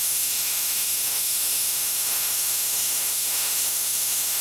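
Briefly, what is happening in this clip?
Handheld plasma cutter cutting through steel plate.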